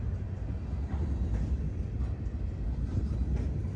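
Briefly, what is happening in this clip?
Covered hopper cars of a freight grain train rolling past close by: a steady heavy rumble of steel wheels on the rails, with a few sharp clicks from the wheels.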